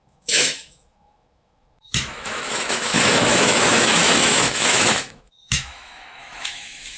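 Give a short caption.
Homemade pyrotechnic strobe composition burning in a dish.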